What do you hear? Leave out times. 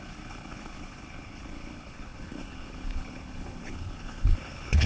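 Trials motorcycle engine running at low speed over rough ground, its revs rising and falling as the rider works the throttle.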